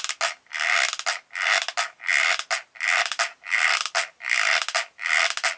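Hot glue gun's trigger pumped over and over, feeding the glue stick with a short mechanical scrape on each pull, about two pulls a second.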